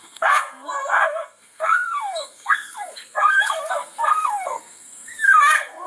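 Small terrier whining and yelping eagerly up at a rooster weathervane: a string of about seven high whines, most of them sliding down in pitch.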